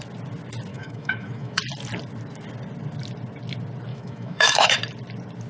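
Metal tongs lifting dressed salad out of a glass bowl onto a plate: faint wet squishing and small clinks, with a louder burst of quick clinks about four and a half seconds in.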